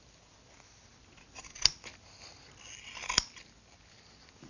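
Scissors snipping through epoxy-wet carbon fibre cloth and peel ply to trim the overhang from the mould edge. The snips are faint, short, sharp clicks: one about two seconds in and two close together past three seconds.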